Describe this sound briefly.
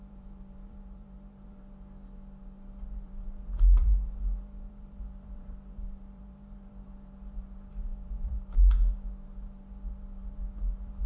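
Snooker balls clicking as shots are played.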